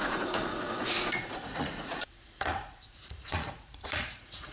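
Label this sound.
drill press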